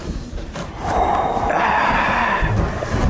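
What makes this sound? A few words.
cardboard box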